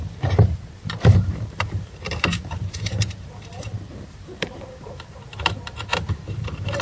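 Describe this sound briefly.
Scattered faint clicks and taps of hands working a car stereo head unit and its dashboard trim.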